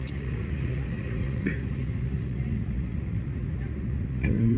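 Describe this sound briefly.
Steady low rumble of a car heard from inside its cabin, from the back seat.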